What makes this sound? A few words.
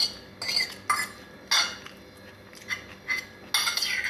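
fork and plate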